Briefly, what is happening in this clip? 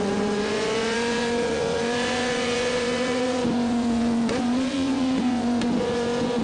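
Yamaha MT-09's inline three-cylinder engine running through an Akrapovic carbon exhaust, heard on board while riding.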